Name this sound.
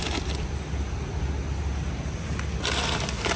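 plastic packaging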